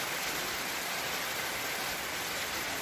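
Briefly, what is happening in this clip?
Gentle rain falling steadily: an even hiss with no separate drops standing out.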